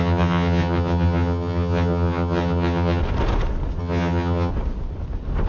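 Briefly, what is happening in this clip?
Strong wind buffeting a Hilleberg Soulo tent, the fabric flapping and rattling hard with wind noise on the microphone.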